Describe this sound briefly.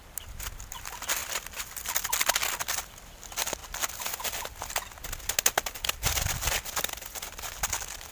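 Dry fallen leaves and twigs crunching and crackling in quick irregular bursts under a man's feet and hands as he crouches and works on the forest floor.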